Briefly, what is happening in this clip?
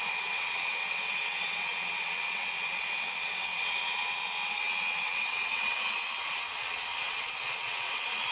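Bosch router motor running freely with no bit in the collet, a steady high-pitched whine and hiss that holds at an even speed.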